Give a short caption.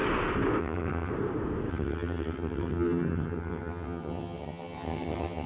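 Ice hockey play at the net.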